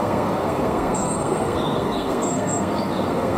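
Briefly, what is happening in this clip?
Steady rush of flowing river water.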